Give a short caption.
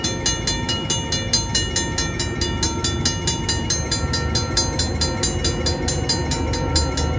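A Safetran mechanical crossing bell ringing fast and evenly.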